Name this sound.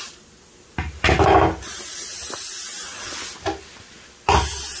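aerosol spray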